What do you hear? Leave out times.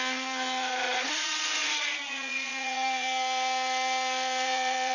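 Makita cordless die grinder running with a Kutzall ball-nose rasp cutting into a wood block: a steady high whine over a rasping cut, holding its speed under heavy load.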